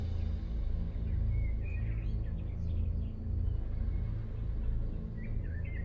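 Wild birds chirping in two short bouts, the first about one and a half seconds in and the second near the end, over a low steady rumble.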